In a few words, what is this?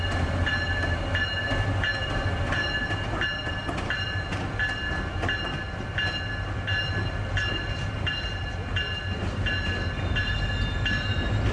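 locomotive bell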